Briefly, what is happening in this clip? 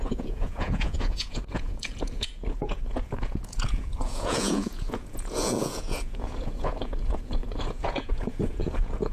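Close-up chewing and biting of meat-filled shaomai dumplings dipped in chili-oil sauce: mouth eating sounds with many quick clicks throughout.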